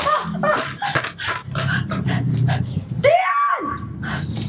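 Water splashing down at the start, then a series of short, high yelping cries rising and falling in pitch, the longest about three and a half seconds in.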